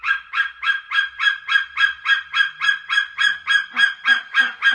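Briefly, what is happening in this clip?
A few sharp clicks of an animal eating.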